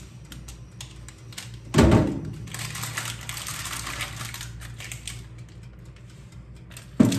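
Metal baking tray set down on top of a countertop toaster oven with a loud clunk about two seconds in and again near the end, with light clicking and rattling as the tray is handled in between, over a low steady hum.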